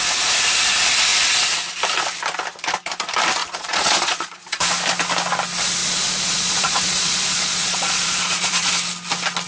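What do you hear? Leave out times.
Grain pouring from a paper sack into a stainless kettle of warm water, mashing in.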